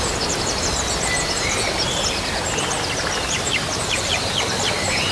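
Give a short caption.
Many small birds chirping and twittering over a steady background hiss, with short repeated high trills throughout.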